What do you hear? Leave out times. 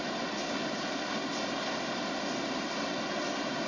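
Industrial machinery running with a loud, steady drone and a whine of several stacked tones.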